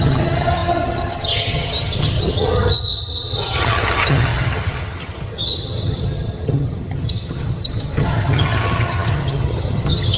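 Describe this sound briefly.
Live sound of a basketball game in a gym: the ball bouncing, and players and spectators calling out and shouting.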